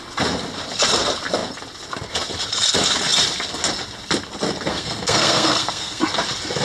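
Footsteps crunching and scraping over loose rock and gravel, with irregular clicks and knocks of stones shifting underfoot.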